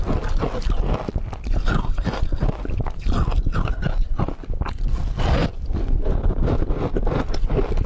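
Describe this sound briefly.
Loud crunching and chewing of ice coated in passion fruit pulp: a dense, continuous crackle of small cracks as the ice breaks between the teeth.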